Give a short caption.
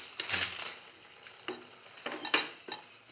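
Pan of potatoes and broth sizzling as semolina is added.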